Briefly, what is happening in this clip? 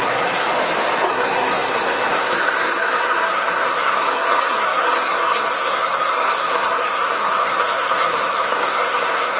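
American Pacemaker engine lathe rough-turning a steel workpiece: steady cutting noise from the tool and chips, over the hum of the running machine.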